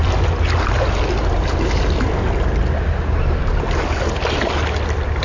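Shallow stream running steadily over a stony riffle, with a low rumble underneath.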